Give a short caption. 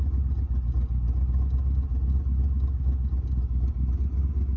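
The 1936 Ford Roadster's engine running steadily at idle.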